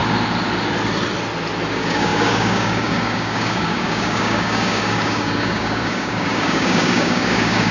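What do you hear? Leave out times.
Engine of a 36-foot Coast Guard motor lifeboat running steadily under way, a constant low hum, mixed with wind and the rush of choppy water against the hull.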